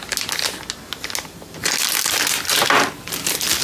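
Clear plastic bags crinkling as they are handled. A few faint rustles come first, then louder crinkling about two seconds in, with one sharp crackle a second later.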